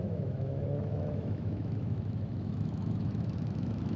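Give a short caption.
An engine running steadily with a low hum.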